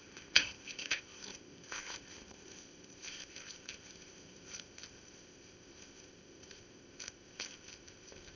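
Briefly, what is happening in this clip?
Plastic slime containers being opened and glossy slime pulled and squeezed out by hand.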